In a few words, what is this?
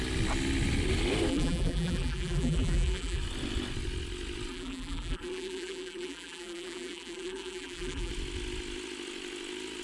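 motorcycle engine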